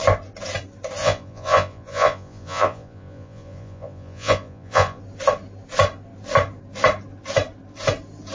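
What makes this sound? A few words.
knife chopping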